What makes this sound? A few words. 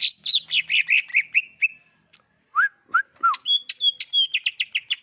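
leafbird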